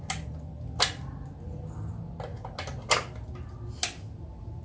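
A handful of short, sharp clicks at irregular spacing, the loudest about a second in, over a low steady background noise.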